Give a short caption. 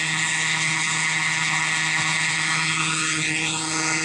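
Small two-stroke engine of a control-line model aircraft running at high speed, a steady high-pitched buzz.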